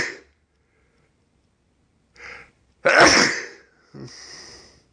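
A man sneezing twice, about three seconds apart, then a faint hiss. The sneezes are set off by something in the air that he says he can't place.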